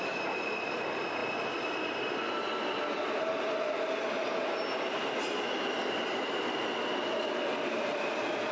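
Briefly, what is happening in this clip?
R160 New York City subway cars rolling along the station track, their steel wheels squealing on the rails in several steady high-pitched tones that shift in pitch, over a continuous rumble of wheels and running gear.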